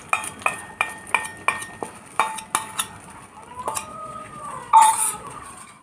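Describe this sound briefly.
Steel spoon scraping and clinking against a stainless steel bowl: squeaky scrapes.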